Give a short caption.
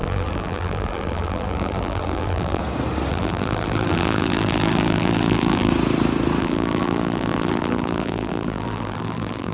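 Street traffic going by: vehicle engines running and passing.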